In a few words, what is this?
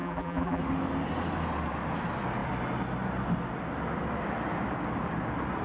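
background noise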